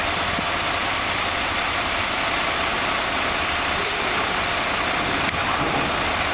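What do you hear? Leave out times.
Truck-mounted mobile crane's engine running steadily while the crane holds a suspended load.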